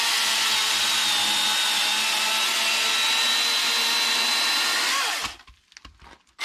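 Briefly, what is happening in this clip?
Milwaukee M18 cordless chainsaw cutting through a hemlock log: a steady electric-motor whine with the chain ripping through wood.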